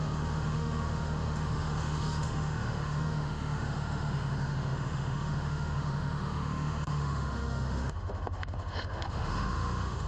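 Side-by-side utility vehicle's engine running steadily while it is driven, heard from the driver's seat. About eight seconds in it drops to a lower, uneven note.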